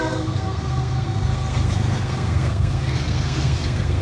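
BNSF coal train passing close by: the last of its diesel locomotive's horn chord dies away about half a second in, leaving a loud, steady low rumble.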